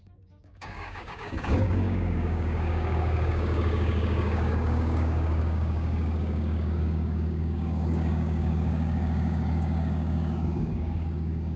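A vehicle engine cranks for under a second, catches with a sharp burst, then settles into a steady idle.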